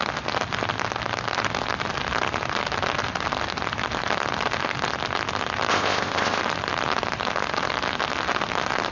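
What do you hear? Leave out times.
Rain falling on an umbrella: a steady, dense rattle of many small raindrops hitting the fabric.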